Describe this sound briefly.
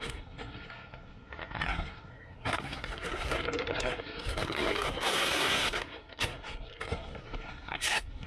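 Paper bags being crumpled and torn and dry twigs snapped by hand while kindling is packed into a small hobo stove: bouts of paper rustling between sharp, scattered snaps.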